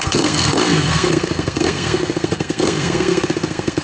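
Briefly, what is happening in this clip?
Honda CRF150R dirt bike being kick-started: after some clatter of the kickstarter.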